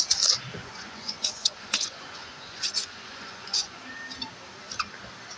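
Kitchen knife peeling shallots: a few light, scattered clicks and scrapes, the sharpest about half a second in.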